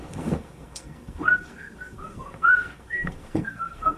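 Rustling and a low knock as a person gets up out of an office chair, then, about one and a half seconds in, a person whistling a short tune of about ten notes that step up and down in pitch.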